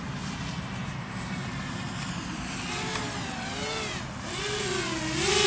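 Walkera F210 racing quadcopter flying past, its motors and propellers whining with a pitch that wavers up and down with the throttle. The whine comes in about halfway through and is loudest near the end, over a steady low rumble.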